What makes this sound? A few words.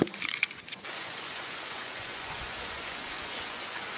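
rain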